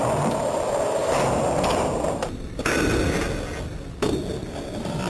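Skateboard wheels rolling on concrete with knocks and thuds from the board, very loud on the microphone.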